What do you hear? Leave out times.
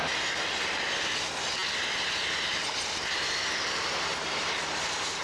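Trailer-mounted vacuum excavator running: a steady loud rush of air and machinery with a constant low hum.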